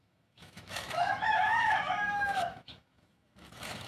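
A rooster crowing once: a single long call of about two seconds. Near the end come short scrapes of a small metal scoop working soil in a tin can.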